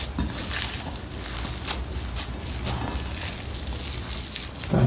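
Hands kneading a raw ground-beef mixture in a glass bowl, mixing it until it binds: faint, irregular soft crackles.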